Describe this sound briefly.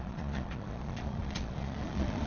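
Steady vehicle rumble, engines running and traffic, under an even hiss, with a few faint clicks.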